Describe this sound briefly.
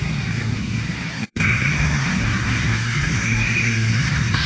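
Garden-pond fountain jet splashing into the water.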